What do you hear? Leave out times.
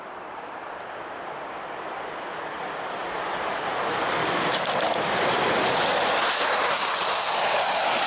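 Jet roar of a B-1B Lancer bomber's four turbofan engines on departure.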